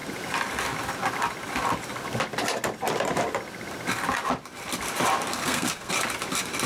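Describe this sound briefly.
Plastic deco mesh rustling and crinkling as it is handled, fluffed and unrolled from its rolls, with many small crackles and rubs.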